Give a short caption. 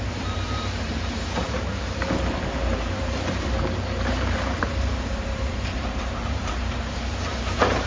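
Komatsu crawler excavator's diesel engine running steadily under work as the machine swings and digs.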